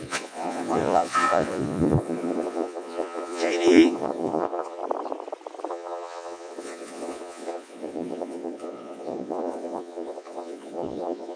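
Hands and a digging stick working open a rat burrow in dry, clumpy clay soil and dry grass: a continuous crackling scrape and crumble of earth, with a louder burst about three and a half seconds in.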